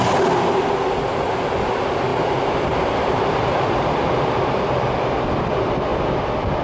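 Osaka Municipal Subway 66 series train pulling out of an underground station. The tail car passes with a few wheel clacks at first, then its running noise slowly fades down the tunnel into a steady rumble.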